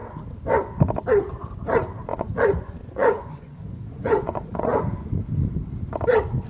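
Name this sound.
dog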